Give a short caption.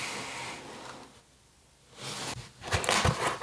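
Corrugated cardboard shipping box torn open along its tear strip: ripping, scraping and crinkling of cardboard with frequent sharp clicks.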